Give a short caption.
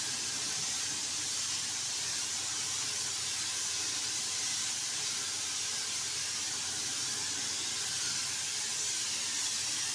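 Compressed-air siphon-feed paint spray gun spraying paint, a steady high-pitched hiss of air and atomised paint without a break.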